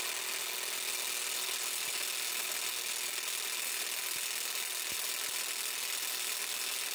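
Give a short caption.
Hercules HCB84B2 half-inch compact cordless impact wrench hammering steadily in reverse on a tightly torqued 1-1/2-inch hitch-ball nut, which does not break loose.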